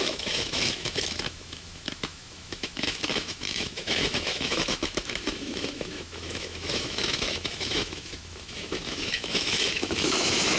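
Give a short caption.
Footsteps crunching in snow and a loaded sled scraping and hissing over the snow as it is dragged.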